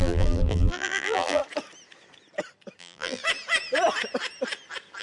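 A loud, deep rushing burst for about the first second, then a run of snickering, giggling laughter in short broken bursts.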